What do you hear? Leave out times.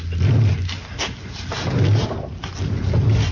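Hand pipe cutter being swung back and forth around a rusty steel tube held in a vise.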